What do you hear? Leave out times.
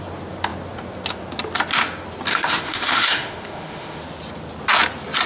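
About a dozen sharp clicks and clacks at uneven intervals.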